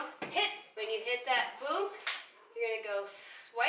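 A woman's voice singing phrases, with a single thump about half a second in.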